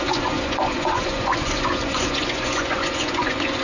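Hot oil sizzling in deep-frying, with many small irregular crackles and pops over a steady hiss and a low steady hum.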